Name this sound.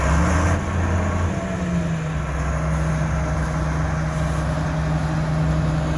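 combine engine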